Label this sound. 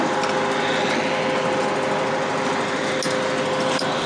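machinery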